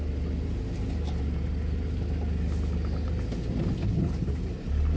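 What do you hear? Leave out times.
Steady low rumble of a road vehicle.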